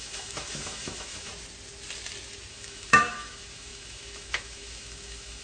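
Diced vegetables and fresh tomatoes sizzling steadily in a stainless steel sauté pan while being stirred with a wooden spoon, with a few light scrapes and one sharp ringing knock about two and a half seconds in.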